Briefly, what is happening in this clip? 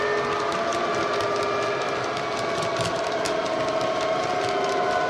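Model Class 66 locomotive's ESU sound decoder playing a diesel engine sound through its on-board speaker: a steady drone of several tones that drift slowly in pitch. Many small clicks from the model wagons' wheels running over the track sound over it.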